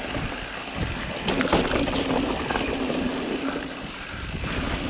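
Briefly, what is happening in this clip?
Mountain bike rolling fast down a dirt trail: tyres rumbling over the ground, wind on the microphone, and rattles and knocks over bumps.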